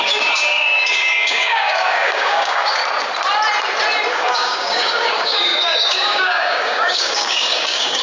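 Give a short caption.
A basketball bouncing on a hardwood court amid calling voices of players and spectators, all echoing in a large indoor hall.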